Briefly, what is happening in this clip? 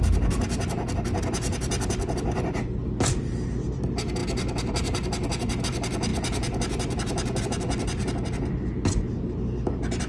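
A knurled metal tool scratching the coating off a paper scratch-off lottery ticket in fast, continuous scraping strokes.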